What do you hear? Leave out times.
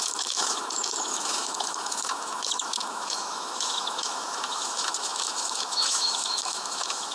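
European greenfinches pecking and cracking sunflower seeds from a dried sunflower head: a dense, irregular patter of sharp clicks and taps.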